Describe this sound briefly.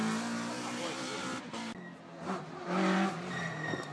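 Rally car engines revving hard, pitch rising and falling with each gear change and lift.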